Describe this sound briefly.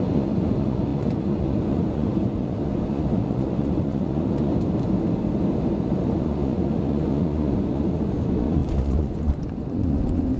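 Loud, steady rumble of an Airbus A320neo cabin during landing, heard from a window seat over the wing.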